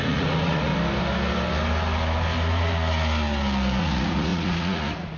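No-prep drag race cars running at full throttle down the track: a loud engine din whose pitch climbs and then eases off. It cuts off suddenly near the end.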